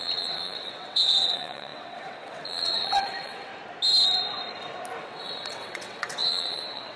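Echoing sports-hall ambience at a wrestling tournament: voices in the background and a run of short, sharp, high-pitched bursts every second or so, some starting with a hard hit.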